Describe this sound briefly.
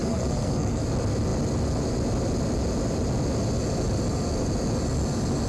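Steady, loud cabin noise inside a Bombardier CRJ700 airliner during its approach: the rear-mounted GE CF34 turbofan engines running with airflow rushing past the fuselage, a deep rumble with a steady high whine over it.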